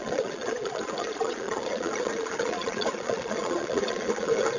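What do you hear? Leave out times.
Scuba regulator exhaust bubbles underwater: a loud bubbling rush in two long stretches.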